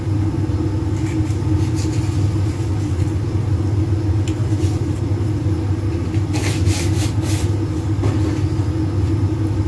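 Steady low rumble of a gas stove burner heating a pot of water, with a few brief rustles and clicks about six and a half seconds in.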